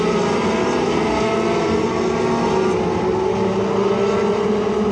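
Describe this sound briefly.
A pack of four-cylinder dirt-track race cars running together around the oval, several engines overlapping in one steady drone that rises and falls slightly in pitch.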